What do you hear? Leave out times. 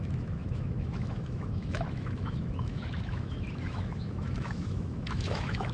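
Small ripples from a calm sea lapping on a sandy shore: many soft, brief splashes and trickles over a steady low rumble.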